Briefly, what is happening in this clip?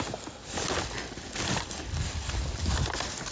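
Footsteps crunching through deep snow in uneven steps, with a plastic bag and a paper bag rustling against the handheld phone.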